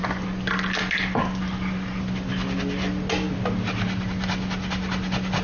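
Scattered soft clinks and knocks of a ladle and bowls as soup is served, over a steady low hum.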